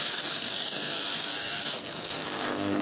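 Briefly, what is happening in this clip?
High-voltage arc from a microwave oven transformer, at about 2000 volts, crackling and sizzling across a microwave's display circuit board, with a steady buzz underneath. The arc cuts out briefly several times and strikes again.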